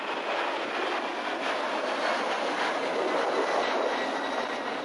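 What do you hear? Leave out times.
Boeing 767-300ER airliner's twin turbofan engines at takeoff thrust as it climbs out overhead.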